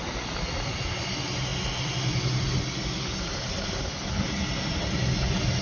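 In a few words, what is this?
boat engine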